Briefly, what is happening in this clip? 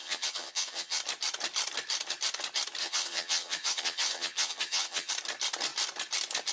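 Manual pull-cord food processor being worked.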